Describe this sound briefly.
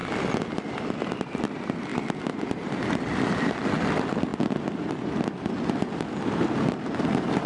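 Many fireworks and firecrackers going off at once across a city: a dense, continuous barrage of pops, bangs and crackles.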